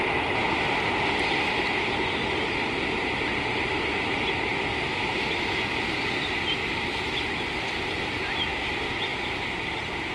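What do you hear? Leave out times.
Steady outdoor background hiss by a river.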